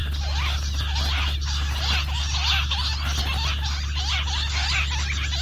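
Jungle bush quail calling: a dense chorus of many overlapping short chirps that rise and fall, over a steady low hum.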